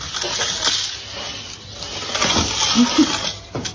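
Plastic hula hoop scraping and clattering on stone paving as a dachshund drags it in its mouth, with several sharp knocks spread through.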